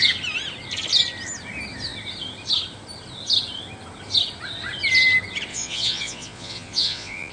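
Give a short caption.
Small garden birds chirping and singing, many short, quick calls overlapping one after another.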